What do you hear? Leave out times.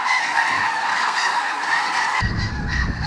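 A huge flock of snow geese calling overhead, a dense chorus of many overlapping honks.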